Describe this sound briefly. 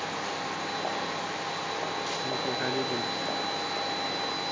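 Steady machine noise: an even whir with a constant high-pitched whine running through it.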